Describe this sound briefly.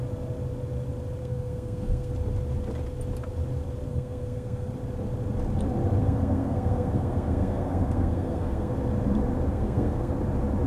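Road and tyre noise inside a Waymo self-driving car's cabin while it drives at city speed.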